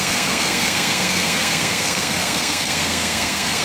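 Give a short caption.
Heavy rain hissing steadily on a wet street.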